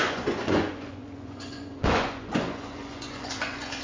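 Light clinks and knocks of a glass and ice being handled at an open fridge drawer. One sharp thump comes about two seconds in, with a softer knock just after, over a faint steady hum.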